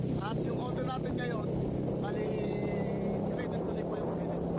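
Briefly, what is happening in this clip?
A small motorcycle engine running at road speed, with wind buffeting the microphone.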